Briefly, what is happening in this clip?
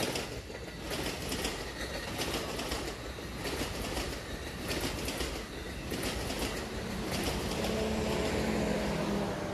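Bilevel NJ Transit commuter train passing close, its wheels clattering in a rapid regular rhythm over the rail joints.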